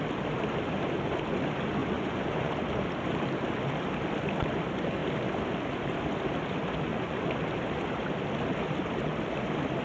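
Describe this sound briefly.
Shallow river rushing over rocks and small rapids, a steady, even splashing rush of water.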